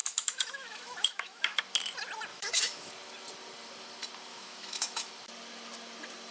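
A fast run of sharp metallic clicks, then a few scattered knocks, as a long steel bar clamp is worked and laid across a hardwood bed rail. A faint steady low hum comes in about three seconds in.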